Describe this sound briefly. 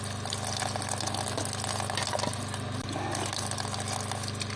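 Cooking sounds: a utensil clicking and scraping against a pot or pan while food is stirred, with liquid sounds, over a steady low hum.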